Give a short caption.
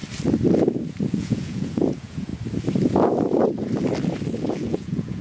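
Wind buffeting the microphone in loud, uneven low gusts that rise and fall, with a few brief higher rustles.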